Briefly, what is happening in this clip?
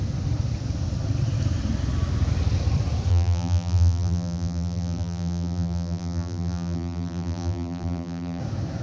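Outdoor background noise.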